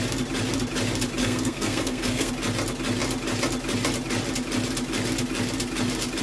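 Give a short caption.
Outsole stitching machine running steadily, a rapid, even mechanical clatter over a constant motor hum, as it stitches a new leather sole to a shoe's welt.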